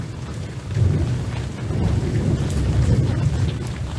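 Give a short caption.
Rain falling.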